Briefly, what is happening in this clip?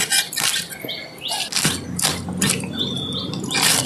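Scales being scraped off a spotted snakehead (lata fish) against the iron blade of a boti, a curved Bengali cutting blade set in a wooden base.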